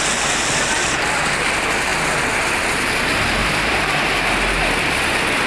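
Floodwater rushing and churning along a street, a steady dense rush of moving water.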